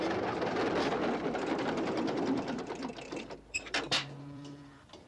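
Farm machine engine running with a fast, even clatter, fading away about three and a half seconds in; a couple of clicks and a brief low hum follow.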